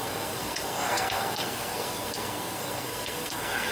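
Scattered light clicks and ticks, irregular and a few per second, from a small metal tool working the bridge hardware of an electric 12-string guitar.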